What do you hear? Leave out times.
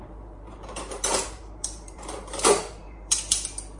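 Irregular clicks, taps and light knocks of things being handled on a kitchen counter.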